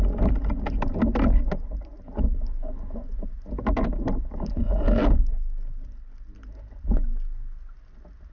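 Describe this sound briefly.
Sea water splashing and sloshing in irregular bursts, with a low rumble of wind on the microphone.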